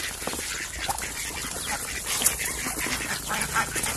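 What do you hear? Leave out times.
A flock of domestic ducks, Muscovy and mallard-type, dabbling at wet grain mash in plastic basins: a constant rapid clatter of bills in the wet feed, with scattered quacking.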